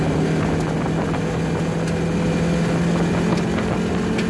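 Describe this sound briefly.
Mazda Miata's four-cylinder engine at racing speed, heard from inside the car.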